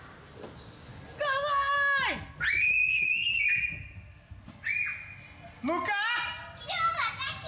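A child's voice squealing and crying out while going down an enclosed plastic tube slide, with one long high held cry about three seconds in and shorter cries after it.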